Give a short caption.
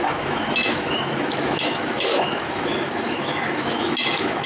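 A few light clinks and taps on a plate as fingers pick at fried fish and rice while eating by hand.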